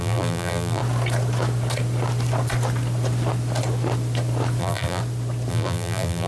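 Close-miked chewing: a man chewing a mouthful of semi-dried Pacific saury (gwamegi) wrapped with scallions and greens, with irregular soft wet clicks and small crunches. A steady low hum sits underneath.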